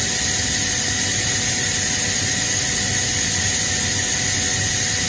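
Kaeser ASD47 oil-injected rotary screw air compressor running on load: a steady, unchanging machine noise with a high-pitched whine over it.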